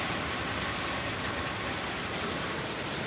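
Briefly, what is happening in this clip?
Hail falling heavily: a steady, dense hiss of countless small hailstone impacts that does not let up.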